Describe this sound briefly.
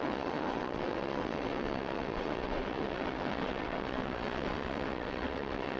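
Cars of a Union Pacific mixed freight train rolling across a steel truss bridge: a steady rolling rumble.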